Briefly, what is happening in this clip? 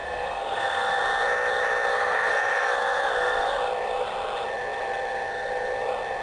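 Radio hiss from a shortwave receiver tuned for Jupiter's radio emission.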